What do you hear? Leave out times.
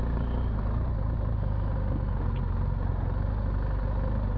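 BMW R1200 GS Adventure's flat-twin boxer engine running steadily as the bike rides slowly along a rough dirt trail.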